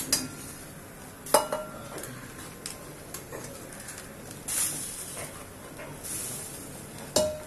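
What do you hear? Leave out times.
A steel spoon clinking and scraping against a steel bowl as beaten egg is scooped out, with a handful of sharp clinks.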